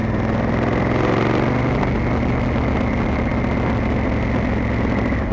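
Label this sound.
motorcycle exhaust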